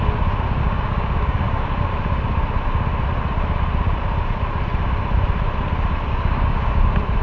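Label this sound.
motorcycle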